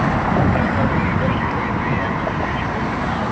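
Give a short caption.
Steady street traffic noise, with a car driving past.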